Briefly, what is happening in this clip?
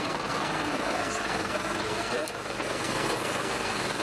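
Many voices talking and calling at once, over the steady hum of an idling vehicle engine.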